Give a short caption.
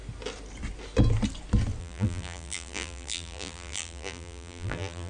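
Eating by hand: irregular clicks and smacks of chewing mouthfuls of rice and mutton curry, with fingers mixing rice and curry on a steel plate.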